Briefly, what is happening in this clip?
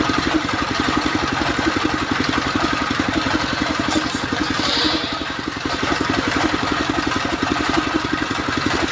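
Large belt-driven circular saw ripping mahogany boards, its stationary engine running with an even, fast chugging.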